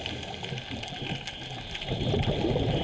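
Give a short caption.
Scuba diver's breathing heard underwater.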